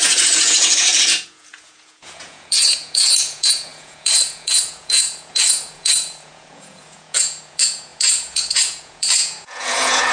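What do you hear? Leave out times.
Several workshop tools in turn.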